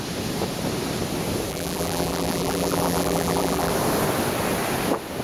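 Heavy storm surf after a hurricane: a big wave breaking and its whitewater rushing up the beach, the rush building over the first couple of seconds and then holding. A brief thump about five seconds in.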